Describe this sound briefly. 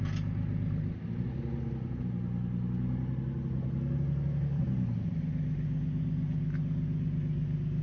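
Nissan 370Z Nismo's 3.7-litre V6 idling through its exhaust, which is fitted with an exhaust valve: a deep, steady note whose revs sag and rise gently a few times.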